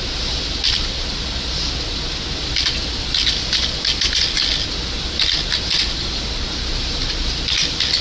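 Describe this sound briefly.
Typing on a computer keyboard: irregular runs of quick keystrokes with short pauses between them, over a steady faint hiss.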